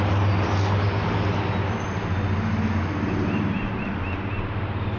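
A low, steady engine hum that slowly fades, with a short run of about five bird chirps midway.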